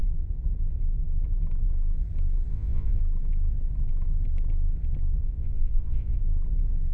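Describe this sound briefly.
Car driving over cobblestone paving, heard from inside the cabin.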